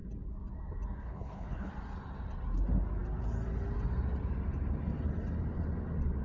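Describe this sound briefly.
Road noise of a moving car heard from inside: a steady low rumble of engine and tyres, with other traffic swelling past now and then.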